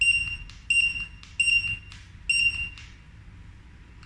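Handheld 1D mini barcode scanner beeping on each successful read as its red scan line crosses a barcode: four short, high-pitched beeps in about three seconds, then a pause.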